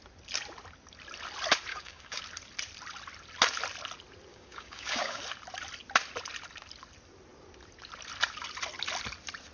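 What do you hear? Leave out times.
A woven basket of water snakes swished and dipped in a stream, the water sloshing and splashing in repeated bursts, with a few sharp clicks between them.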